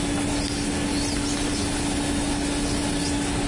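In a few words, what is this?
machinery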